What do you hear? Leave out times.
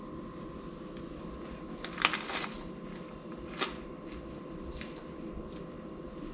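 A few short crunches and crackles from a tortilla wrap being handled and pulled apart, over a faint steady hum.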